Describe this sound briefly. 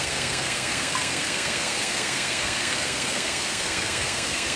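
Fast-flowing mountain stream rushing steadily over rocks and rapids.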